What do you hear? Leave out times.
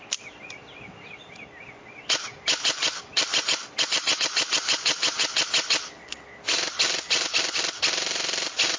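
G&G Knight's Armament SR30 airsoft electric rifle firing: a couple of single shots.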